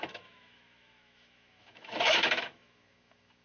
VHS eject
Sound of a VHS tape being ejected.
Eject, Videotape, VHS